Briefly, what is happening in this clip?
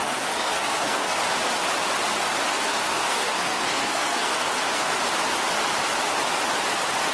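Shallow mountain brook rushing and splashing over rocks and gravel in small cascades: a steady rush of water that never lets up.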